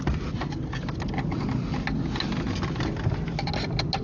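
Scattered light plastic clicks and taps from a Ford F-150 dash button panel and its wiring connectors as they are handled and plugged in, with a sharper click a little over three and a half seconds in as a connector snaps into place.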